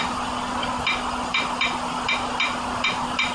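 Light clicks of typing on a tablet touchscreen keyboard: about a dozen quick taps at an uneven pace, a few near the start and a run of them in the second half, over a faint steady low hum.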